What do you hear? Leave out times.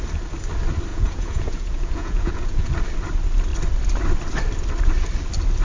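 Wind rumbling on a helmet camera's microphone as a climber moves up rock, with scattered clicks and scrapes of hands, shoes and gear on the stone.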